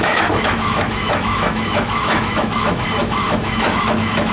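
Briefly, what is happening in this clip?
HP Envy Pro 6455 inkjet all-in-one printer running a colour copy job, its document feeder pulling the original through while the copy prints, with a steady motor hum under a busy mechanical clatter.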